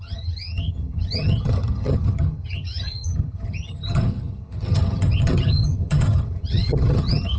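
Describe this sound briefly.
Pair of canaries in a cage giving short, high, quick chirps throughout, with a few louder thumps among them.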